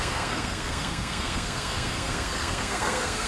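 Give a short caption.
Electric motor and propeller of a Bixler 2 RC foam plane, heard from a GoPro mounted on it: a steady whine of several tones over heavy wind rush on the microphone.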